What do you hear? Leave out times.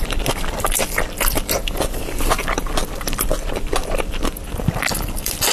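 Close-miked eating of whole soy-marinated shrimp: shells crunching and cracking between the teeth, with wet chewing. It is a continuous run of small crackles, with a few louder bites.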